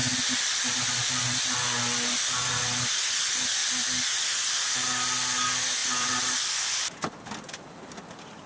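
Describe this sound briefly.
Electric angle grinder with a sanding disc running over a welded aluminum seam, dressing down the weld bead: a steady high hiss with the motor's hum rising and falling as it bears on the metal.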